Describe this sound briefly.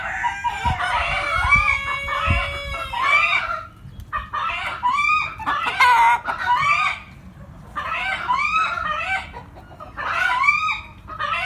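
Ayam Cemani chickens clucking and cackling over one another in a steady run of short calls.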